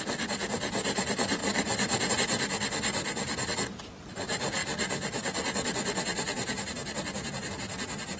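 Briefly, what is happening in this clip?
Carbon pencil shading on grainy Canson Mi-Teintes paper.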